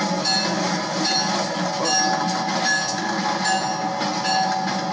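Two EMD diesel road-switcher locomotives, an NPBL GP15-1 and an ex-Southern GP38-2, passing close by running light, with a steady engine drone and wheel noise on the rails. Brief high tones recur about once a second through it.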